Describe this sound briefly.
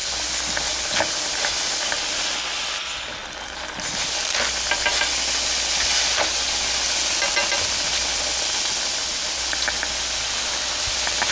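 Egg and noodles stir-fried in a wok over a gas burner: a steady hiss of the flame and frying, with the metal spatula clicking and scraping against the wok many times.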